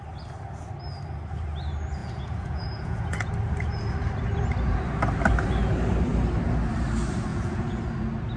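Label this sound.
birds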